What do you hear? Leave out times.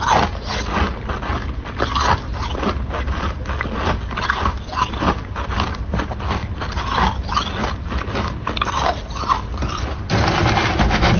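Freezer frost crunched in rapid, irregular bites and chews, heard close up.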